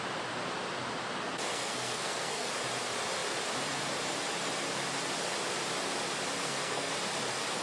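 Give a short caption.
Steady rushing of a waterfall.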